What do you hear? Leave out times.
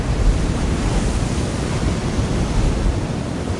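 Sea surf washing against rocky cliffs.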